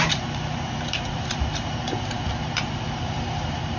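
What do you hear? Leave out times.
Irregular clicks and knocks of metal parts and hand tools as electrical scrap is pulled apart by hand.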